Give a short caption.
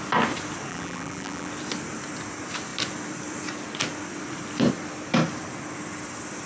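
Tarot cards being handled and shuffled: about six sharp clicks and taps.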